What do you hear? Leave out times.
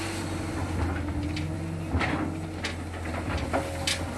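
Kato crawler excavator's diesel engine running steadily under load while the bucket digs mud, with several sharp clanks and scrapes from the bucket and boom.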